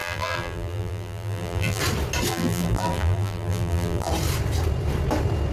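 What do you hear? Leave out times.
Metal spatula clanking and scraping against an aluminium karahi as chunks of mutton are stirred and turned.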